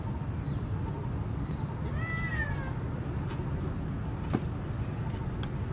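A long-tailed macaque gives a single short coo call, a tone that rises and then falls, about two seconds in. A sharp click follows a couple of seconds later, over a steady low background rumble.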